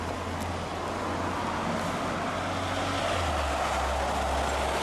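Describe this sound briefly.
Heavy fire appliances going by close at speed.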